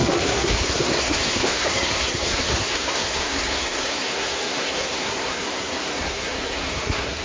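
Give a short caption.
Wind rushing through the tree canopy.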